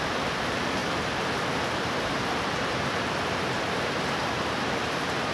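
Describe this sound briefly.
Heavy tropical-style downpour.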